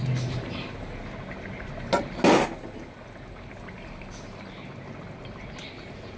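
Liquid sounds from a pot of mutton broth over a steady low background, with one short, loud knock about two and a half seconds in.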